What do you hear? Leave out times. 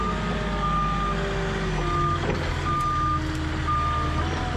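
Truck-mounted forklift's engine revving up and down as it manoeuvres under load.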